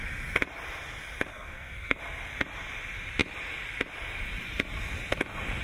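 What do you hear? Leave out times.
Tango automatic firework (a multi-shot cake) firing.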